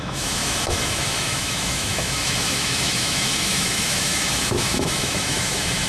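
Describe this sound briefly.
Sharp plastic clicks of a sensor connector and quick-connect lines being unplugged from a car's air intake tube.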